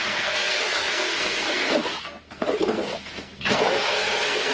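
Power ice auger drilling through ice, a loud steady grinding churn with ice chips spraying. It eases off about two seconds in and starts drilling again a little before four seconds.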